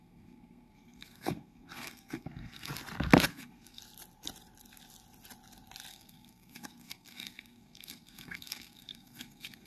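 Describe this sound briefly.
Fluffy pink 'snow fizz' slime being squeezed and kneaded by hand, giving soft crackling, fizzing crunches as its snowy texture breaks and tears.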